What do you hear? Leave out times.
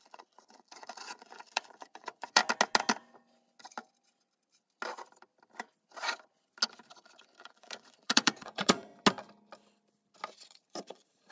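Thin laser-cut wooden panels being fitted together by hand: clacks, knocks and scrapes as tabs are pushed into slots and pieces slide against each other. They come in bursts with quiet gaps between.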